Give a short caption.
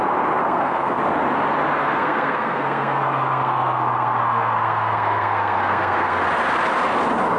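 Road traffic passing: steady tyre and engine noise from cars on the road.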